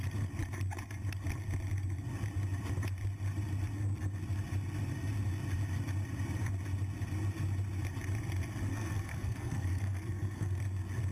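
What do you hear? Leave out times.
Mountain bike ridden along a dirt trail, heard as a loud steady low rumble of wind buffeting the GoPro's microphone, mixed with tyre and trail noise.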